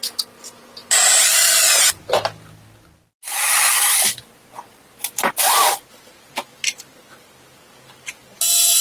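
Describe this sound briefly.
A string of workshop noises cut one after another.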